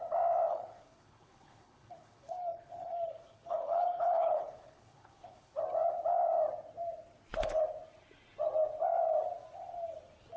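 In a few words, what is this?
dove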